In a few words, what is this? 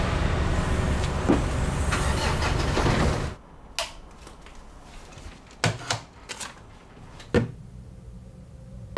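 traffic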